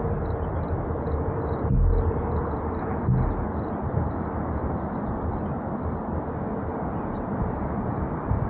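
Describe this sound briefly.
Insects trilling in the meadow grass, a steady high pulsing chorus.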